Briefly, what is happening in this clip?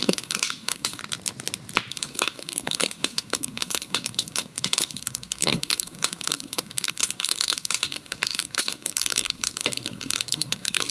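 Wood campfire crackling and popping, a dense run of irregular sharp snaps.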